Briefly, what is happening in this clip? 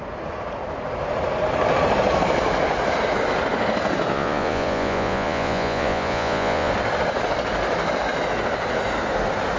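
Metro-North M2 electric multiple-unit train passing at speed.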